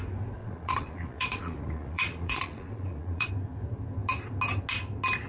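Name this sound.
spoon and bowl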